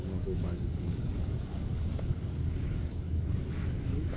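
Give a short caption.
A large catamaran ferry's engines running with a steady low drone, while wind gusts buffet the microphone.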